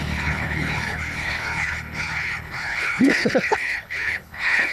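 Many crows cawing at once in a continuous, overlapping chorus, the kind of mobbing crows raise at a hawk on its kill. A short loud burst of sound cuts in a little after three seconds.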